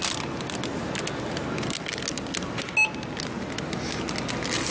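Items being handled at a supermarket self-checkout: rustling and light knocks, with one short beep from the barcode scanner about three seconds in.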